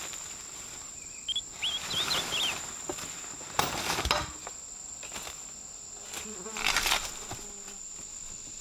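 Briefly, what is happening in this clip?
A steady, high-pitched insect drone throughout, with scattered knocks and rustles as bamboo poles are handled and laid across the pit, and two brief clusters of short high chirps.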